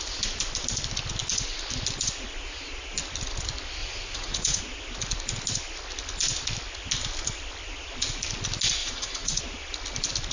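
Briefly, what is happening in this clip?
Typing on a computer keyboard: irregular key clicks in quick runs, broken by short pauses.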